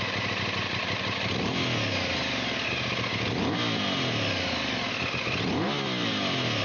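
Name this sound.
motorcycle engine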